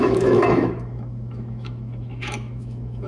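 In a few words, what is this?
arbor press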